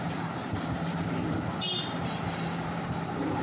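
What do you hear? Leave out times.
Plastic shrink-wrap on a phone box scraped and crackling as a pen-like tool slits it open: a few short sharp scrapes.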